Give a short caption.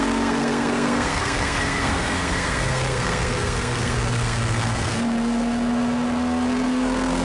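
Palmer Jaguar JP-LM race car's engine at speed, its pitch rising and falling with several gear changes, heard from the open cockpit with wind rushing over it.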